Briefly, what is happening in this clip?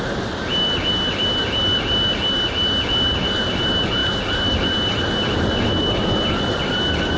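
Car alarm going off.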